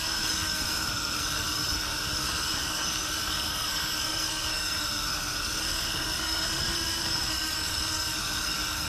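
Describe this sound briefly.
BetaFPV Pavo360 ducted quadcopter's motors and propellers whining steadily in flight, heard close up from the camera mounted on the drone.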